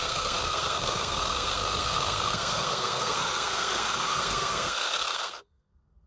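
Cheap battery-powered one-handed mini chainsaw with a brushed DC motor, running steadily with a high whine as its chain cuts through a small log. The pitch rises slightly as it finishes the cut, and the saw stops suddenly near the end.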